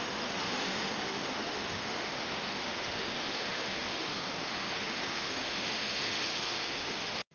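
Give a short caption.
Steady rushing of a small forest waterfall.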